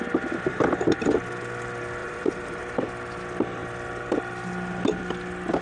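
Steel differential parts (pinion flange and bearing housing) knocking and clinking against each other and the parts-washer tub as they are scrubbed clean by hand, about ten sharp knocks at irregular intervals. A steady low hum runs underneath.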